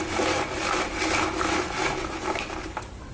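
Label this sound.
stirring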